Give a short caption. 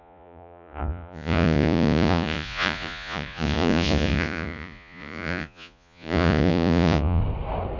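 Skateboard on a wooden mini ramp.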